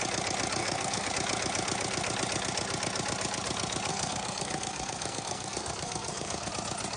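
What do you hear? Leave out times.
Yanmar F8 single-cylinder diesel engine running steadily with an even beat of exhaust pulses.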